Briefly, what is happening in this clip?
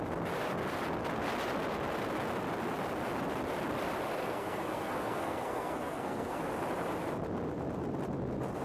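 Turbocharged Nissan S13 Silvia engine pulling hard through a sprint lap, mostly buried under heavy wind noise on the microphone.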